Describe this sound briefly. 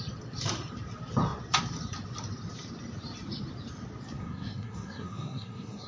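Small birds chirping and calling in short, scattered notes.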